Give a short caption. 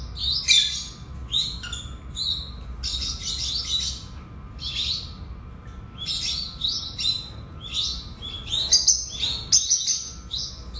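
A pair of peach-faced lovebirds chirping: quick runs of high-pitched calls with short pauses between them.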